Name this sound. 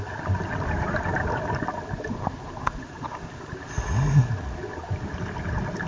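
scuba bubbles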